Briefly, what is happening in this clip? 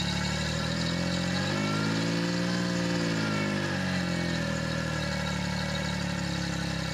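Yamaha F40 four-stroke 40 hp outboard engine running.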